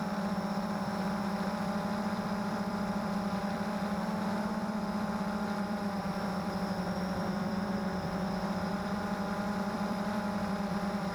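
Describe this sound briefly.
Multirotor drone's electric motors and propellers heard close up through its onboard camera.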